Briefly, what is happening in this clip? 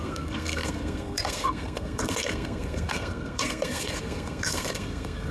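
Metal spoon tossing a wet shredded-vegetable and shrimp salad in a metal bowl.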